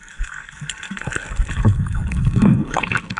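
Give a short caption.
Water sloshing and gurgling against a waterproof action-camera housing as it rises from underwater and breaks the surface.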